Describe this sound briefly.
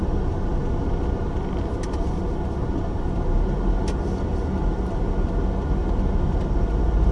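Steady low rumble of a car's engine and tyres on tarmac, heard from inside the cabin while driving, swelling slightly a couple of times, with a few faint clicks.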